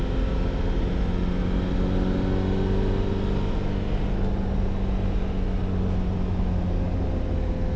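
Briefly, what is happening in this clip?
Motorhome driving at highway speed: a steady engine hum over continuous road rumble.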